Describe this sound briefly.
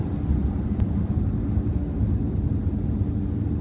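Steady low rumble of a car driving on a freeway, engine and tyre noise heard from inside the cabin.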